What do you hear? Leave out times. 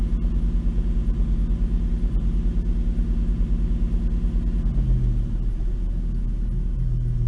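A 2004 Jeep's engine running, held at about 2,000 rpm.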